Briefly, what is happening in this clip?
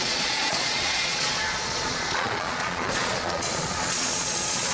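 Fabio Perini toilet-roll converting line running with a loud mechanical whir and hiss.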